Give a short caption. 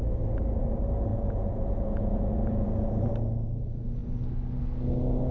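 Volkswagen Golf GTI Mk7's turbocharged 2.0-litre four-cylinder engine pulling under load on a track lap, heard inside the cabin along with a heavy rumble of tyre and road noise.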